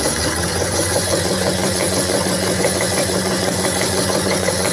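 Small 1000-watt electric motor running on 12 volts, spinning a generator through a drive chain: a steady hum with the chain's running noise.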